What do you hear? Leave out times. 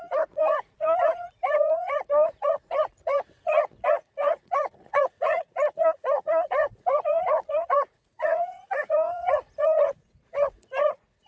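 Young beagles giving tongue while running a rabbit's scent trail.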